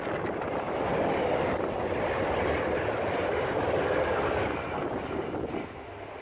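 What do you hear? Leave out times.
Container wagons of an intermodal freight train rolling past with a loud, steady rumble and clatter of wheels on rail.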